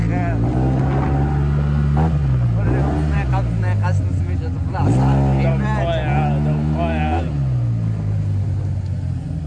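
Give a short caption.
A Yamaha maxi-scooter's engine running steadily while riding, under a voice singing in long, wavering lines.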